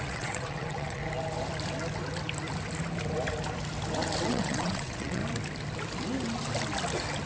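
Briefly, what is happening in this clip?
River water flowing and lapping against the bank.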